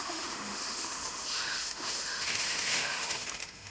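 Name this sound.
pouring water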